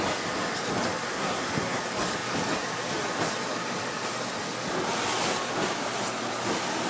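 Food sizzling on a hot cooking surface: a steady, rain-like hiss with fine crackling.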